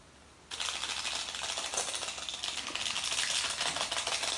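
A small plastic sachet from the instant noodles crinkling as it is torn open and shaken out over the noodles, a dense crackle that starts about a second in and stops abruptly just before the end.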